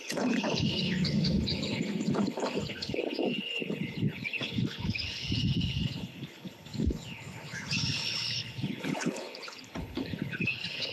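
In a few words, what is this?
bird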